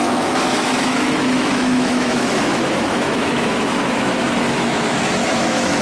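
A pack of stock cars racing on a dirt oval, many engines running hard at once in a dense, steady drone.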